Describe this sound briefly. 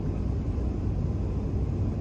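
Cabin noise inside a Cessna 208 Caravan in flight.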